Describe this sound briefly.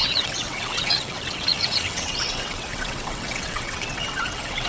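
Several wild birds calling.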